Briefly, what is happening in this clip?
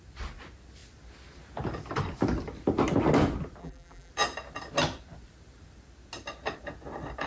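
Plastic parts of a kids' electric ride-on car, a wheel and its fittings among them, being handled and fitted by hand: scattered knocks, clicks and rattles in a few short clusters with quiet gaps between.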